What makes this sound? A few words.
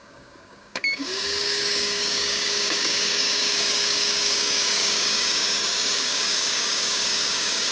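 hot air station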